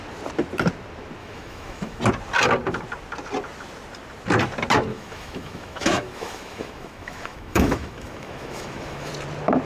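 Scattered sharp knocks and clunks, about nine at uneven intervals, over a steady background hiss.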